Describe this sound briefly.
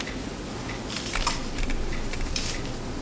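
Two metal spoons clinking and scraping as sticky biscuit dough is scooped from a glass bowl and pushed off into an air fryer basket.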